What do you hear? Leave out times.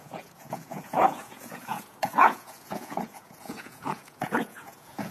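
A blue heeler (Australian cattle dog) barking repeatedly in short, sharp barks, some in quick runs of two or three, as it herds a Jolly Ball.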